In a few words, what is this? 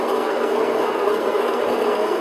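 stand mixer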